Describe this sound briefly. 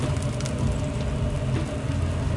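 Rice being stir-fried in a wok: a wooden spatula scrapes and knocks against the wok many times over light frying, with a steady low rumble underneath.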